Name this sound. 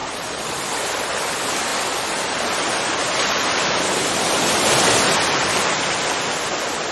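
water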